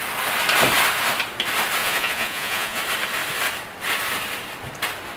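Thin plastic bag rustling faintly as it is handled and stretched over a white plastic clip-on bag-holder frame, with a few light clicks from the plastic parts.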